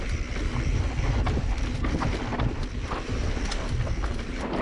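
Mountain bike rolling down a rocky dirt singletrack, with wind rumbling on the microphone and frequent sharp clicks and rattles from the bike over rocks and ruts.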